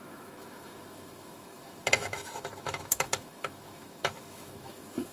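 Metal feeding tongs clicking and ticking, a quick run of light sharp clicks starting about one and a half seconds in, then a few single clicks.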